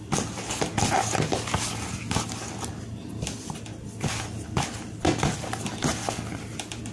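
Risen yeast dough being kneaded by hand in a plastic tub: irregular soft thuds, slaps and taps, with one sharper knock a little past the middle.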